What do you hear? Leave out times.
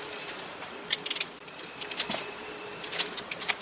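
Irregular small taps, clicks and rustles of hands and a paintbrush working gouache paint onto a strip of cotton fabric on a plastic sheet, over a faint steady hum.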